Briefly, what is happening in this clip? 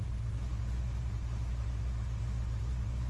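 1969 Chevelle's ZZ3 small-block V8 cranked over and started.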